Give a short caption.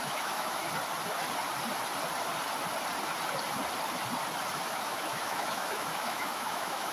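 Mountain river running steadily: an even rush of flowing water, more hiss than rumble, with no change or break.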